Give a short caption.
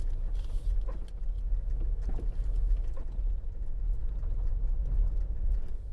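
Vehicle driving along a rough unpaved gravel road: a loud, steady low rumble of tyre and engine noise with a faint steady hum above it.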